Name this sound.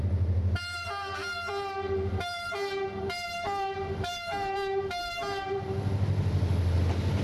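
passenger train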